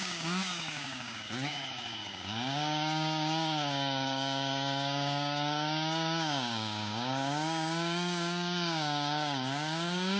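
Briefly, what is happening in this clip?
Chainsaw cutting through the trunk of a small standing tree, its engine revving high and repeatedly dipping in pitch as the chain bites into the wood.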